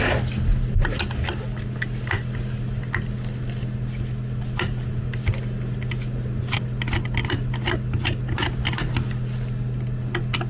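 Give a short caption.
Hand screwdriver turning out the screws of a car air compressor's plastic end housing: a run of small irregular clicks and scrapes as the screws turn.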